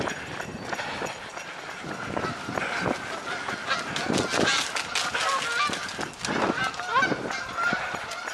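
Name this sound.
goose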